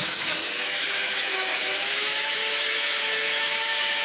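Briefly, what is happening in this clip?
Angle grinder with a hoof-trimming disc running and cutting into a cow's hoof: a steady high whine over grinding noise.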